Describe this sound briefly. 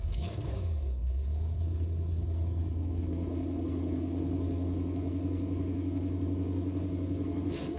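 Chevrolet 454 big-block V8 catching and running loudly on bare headers with no exhaust pipes or mufflers fitted.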